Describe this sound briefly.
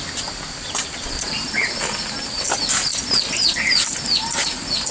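Runner beans being cut on a fixed blade held by the foot: a run of small crisp clicks and snaps.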